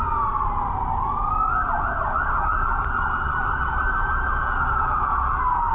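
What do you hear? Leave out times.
Emergency-vehicle siren fading in.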